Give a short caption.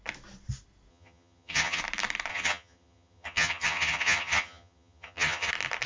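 Zoom65 mechanical keyboard being typed on, recorded through a USB microphone.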